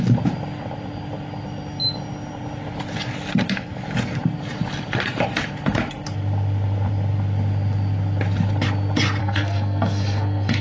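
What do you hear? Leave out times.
Kitchen handling sounds as butter is unwrapped from its foil and cut with a knife into a non-stick frying pan: foil rustling and knife and pan taps and clicks.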